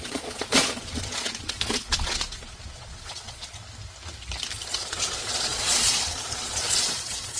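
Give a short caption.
Food sizzling and frying in a pan on a gas stove.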